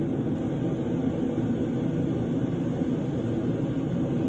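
Steady low rumbling background noise, even throughout with no distinct events.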